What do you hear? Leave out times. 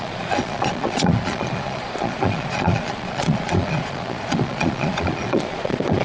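Hand chisel paring and scraping wood out of a mortice cut into a log, with irregular clicks and knocks as the blade catches and chips break away.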